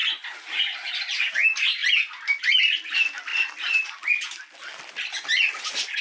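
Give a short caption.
A room of caged budgerigars chirping and squawking, with many short rising and falling calls following one another throughout.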